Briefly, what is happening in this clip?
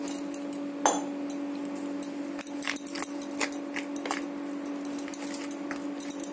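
A spoon clinking and scraping irregularly against a steel plate while dry flour is stirred with a little water into batter, over a steady low hum.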